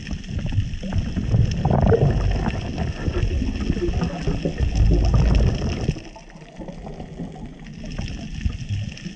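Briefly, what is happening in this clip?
Underwater ambience in a camera housing.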